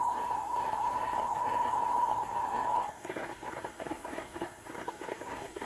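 Emergency Alert System two-tone attention signal played back from a VHS recording through a TV speaker: a steady, high alert tone that cuts off about two and a half seconds in, leaving faint background noise.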